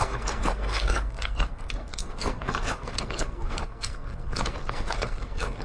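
Foil snack bag of thin yam chips crinkling as it is opened and rummaged through, in a rapid string of sharp crackles, with crisp crunches as a chip is bitten.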